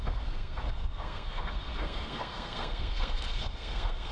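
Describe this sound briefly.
BR Standard Class 4 4-6-0 steam locomotive 75014 running slowly into a station with its coaches, wheels clicking over the rail joints and steam hissing. Wind rumbles on the microphone underneath.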